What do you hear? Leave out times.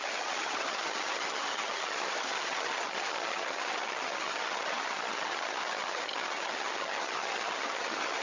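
Creek running between snowbanks.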